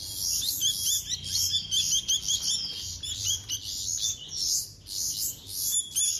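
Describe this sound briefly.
Bulbul fledgling chirping rapidly and without pause, the high, insistent calls of a chick begging to be fed.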